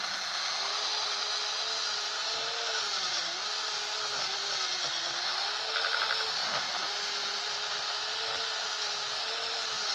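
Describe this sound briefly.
Small electric motor of a facial-cleansing brush converted into a mini sander, whining steadily on its high-speed setting while its head rubs against a stained wooden block, over a steady scratchy hiss of sanding. The whine's pitch sags briefly now and then as pressing harder loads the weak little motor.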